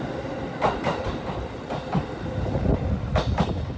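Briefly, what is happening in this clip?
JR Kyushu 811 series electric train pulling out of the station and picking up speed: its wheels clack over rail joints and points.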